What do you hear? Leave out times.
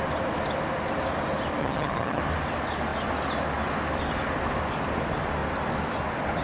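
Outdoor ambience: birds chirping here and there in the trees over a steady low hum.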